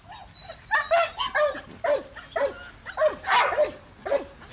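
A dog barking and yelping in a rapid run of short calls, each falling in pitch, loudest about three and a half seconds in.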